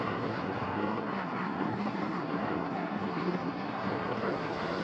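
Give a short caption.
A pack of Bomber-class stock cars racing on a short oval, many engines running together in a loud, continuous din as the field circles the track.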